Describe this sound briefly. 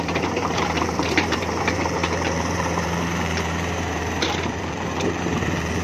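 A mini excavator's diesel engine runs steadily while the machine travels on its tracks over cleared ground.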